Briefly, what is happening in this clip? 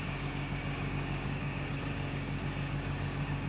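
A steady low machine hum that does not change.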